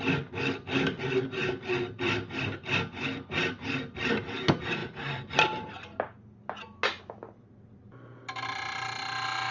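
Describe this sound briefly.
Hacksaw cutting a RockShox ZEB fork's aluminium steerer tube in a saw guide.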